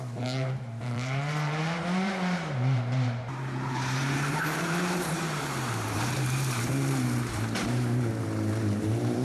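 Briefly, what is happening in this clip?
Rally cars driven hard on a tarmac stage, one after another, among them a Honda Civic hatchback and a Mitsubishi Lancer Evolution: engines revving up and dropping back again and again through gear changes and corners, with some tyre squeal.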